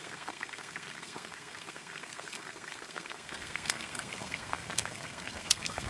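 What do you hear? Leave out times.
Fish stew simmering in a large iron wok.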